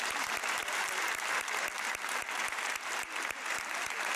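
Audience applauding: many people clapping steadily in a large hall, with some close, sharp claps standing out from the mass.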